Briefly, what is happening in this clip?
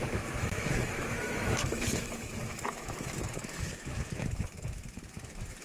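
Wind buffeting the camera microphone as an electric mountain bike rides along, with a few sharp clicks and rattles from the bike over the ground.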